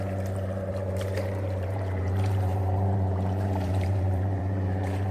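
Engine running steadily, a low even hum that does not change, with a few faint clicks over it.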